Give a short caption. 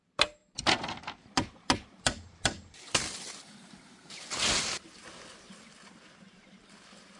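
Claw hammer striking a wooden pole against a bamboo post: a long series of sharp knocks at uneven spacing, some in quick pairs.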